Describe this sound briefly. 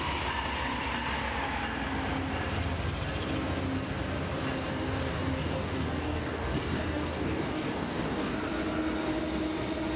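Shoreline East commuter train approaching and drawing alongside the platform.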